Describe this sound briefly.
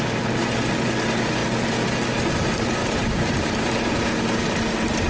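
Concrete mixer truck's engine running steadily with a low hum while wet concrete runs down its chute into the slab formwork.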